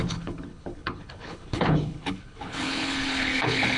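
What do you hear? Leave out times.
Metal paint tin being worked open with a screwdriver: two sharp metallic knocks.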